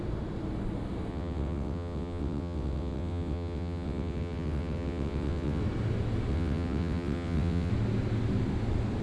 Fuengirola, España - Maquina de hielo de la lonja / Fish market ice machine
Ruido de la maquinaria / Noise of the machinery